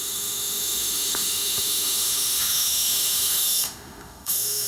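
U-type micro gear motor whining steadily as it drives the worm gear that slowly rotates the bionic hand's thumb across the palm. It stops briefly a little before four seconds in, then starts again.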